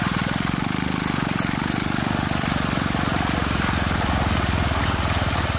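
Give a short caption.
Water rushing and trickling steadily as it swirls in a whirlpool.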